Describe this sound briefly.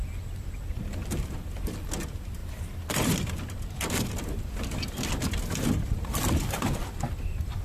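Irregular knocks, clicks and light rattles of a wire-mesh cage fish trap being handled in a wooden boat.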